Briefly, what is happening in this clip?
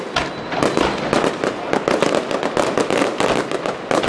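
Fireworks display.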